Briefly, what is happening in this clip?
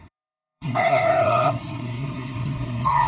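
Long-haired dachshund whining.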